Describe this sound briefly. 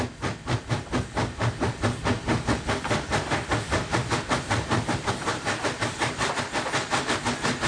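Narrow-gauge steam locomotive Mileai gathering speed. The exhaust beats from its chimney start slow and quicken into a rapid, steady chuffing.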